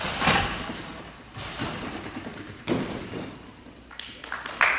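A gymnast bouncing on a double mini-trampoline and landing on the mat: a series of about four heavy thuds, each with a rushing spread of noise.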